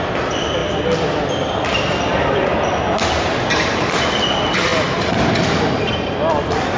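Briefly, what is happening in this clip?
Badminton rackets striking shuttlecocks in a rally, a string of sharp cracks from this and neighbouring courts.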